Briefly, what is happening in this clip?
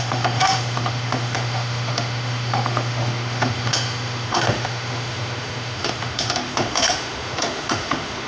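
Hand tools clicking and clinking on metal as the centre screw of a three-jaw hub puller is worked on a Toro 3505-D wheel hub.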